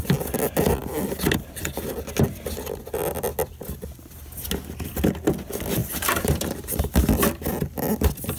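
Hands fumbling a GMC/Chevrolet pickup's retractable under-hood work lamp back into its plastic holder by the battery. Irregular clicks, knocks and scrapes of plastic on plastic come as it is pushed and wiggled into place, with one sharp knock about two and a half seconds in.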